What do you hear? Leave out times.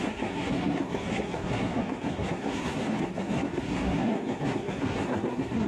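A diesel locomotive passing close.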